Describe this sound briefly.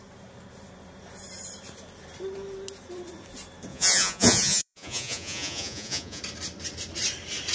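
Electric drill whirring in short bursts as it drives screws through a gypsum board into the ceiling frame.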